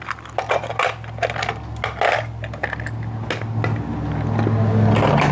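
Small metal tools and a metal tin clinking and clicking as they are handled and set down on a wooden workbench, in a series of separate sharp clicks. A low steady hum grows louder near the end.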